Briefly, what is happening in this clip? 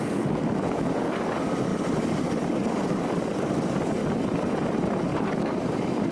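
Yamaha DT200 single-cylinder two-stroke motorcycle engine running under way, mixed with a steady rush of wind and road noise. The engine note rises in places as the bike accelerates.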